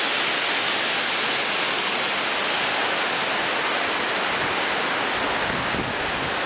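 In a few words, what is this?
river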